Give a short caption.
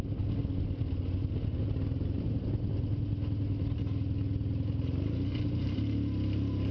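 Onboard sound of a Fiat 126-engined single-seater race car's two-cylinder engine.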